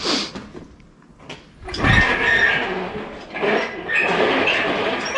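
Steel engine hoist being rolled across a concrete floor, its casters grinding and squeaking, with a low thump about two seconds in.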